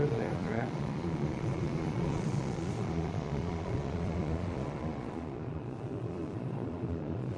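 Hydraulic elevator travelling between floors: a steady low mechanical hum inside the stainless-steel cab, with a brief hiss about two and a half seconds in.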